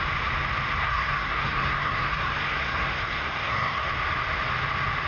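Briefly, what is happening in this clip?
Loud, steady wind rush over a helmet-mounted camera's microphone during skydiving freefall.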